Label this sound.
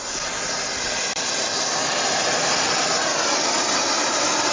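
gas burner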